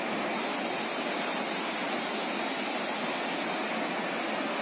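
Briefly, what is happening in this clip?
Fast, shallow mountain river rushing through whitewater rapids over rocks: a loud, steady gushing.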